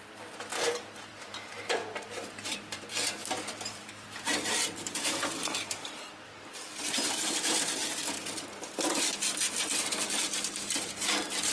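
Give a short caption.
A steel charcoal chimney starter clanks and scrapes against the steel firebox opening as it is pushed in and tipped, and lit charcoal rattles out onto the grate.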